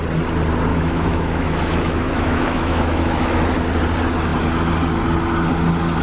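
A 70 hp outboard motor pushes a small boat along at a steady cruise, with a deep even drone. The rush of water and wake along the hull runs underneath it.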